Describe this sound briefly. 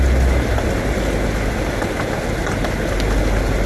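Steady rain falling on grass and bare ground, an even hiss with a few sharper drop ticks.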